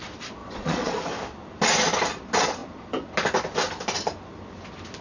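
Kitchen utensils clinking and clattering as they are handled: a couple of sharp clinks about two seconds in, the loudest, then a quicker run of clinks a second or so later.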